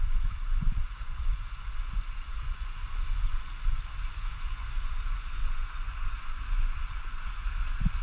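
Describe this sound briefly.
Small rocky mountain stream running with a steady rush, overlaid by wind buffeting the microphone in low, irregular gusts.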